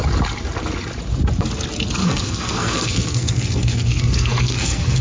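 Water from a garden hose splashing onto a plastic hood trim piece as it is rinsed off, with a single knock about one and a half seconds in.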